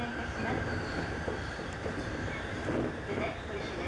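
JR East E531 series electric train running along the line, a steady rumble of wheels on rail heard from inside the train.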